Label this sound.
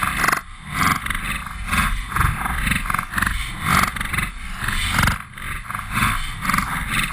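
dog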